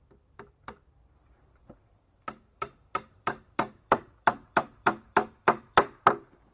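Claw hammer striking a wooden plank bed frame: a few light taps, then a steady run of about thirteen blows, roughly three a second, mostly growing louder.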